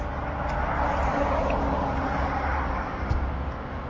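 A car passing on the street, its engine and tyre noise swelling over the first couple of seconds and then fading, over a steady low rumble of road traffic.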